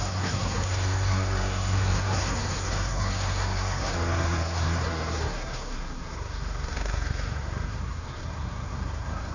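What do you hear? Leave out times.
Diesel tractor engine running steadily under load while pulling a disc harrow through the soil.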